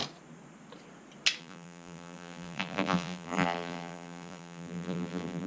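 Scattered sharp clicks and knocks from handling things at a cluttered computer desk, with rustling movement noise from a body-worn camera near the end.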